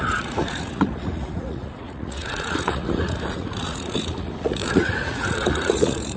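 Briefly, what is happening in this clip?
Scattered light clicks and knocks of fishing gear being handled on a small boat, over a steady rumble of wind and water.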